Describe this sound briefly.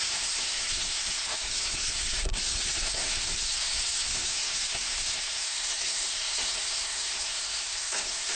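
Sauced chicken wings sizzling on the grate of a hot charcoal grill as they are tipped out of a metal bowl and moved around with tongs, with scattered clicks of the tongs against the grate.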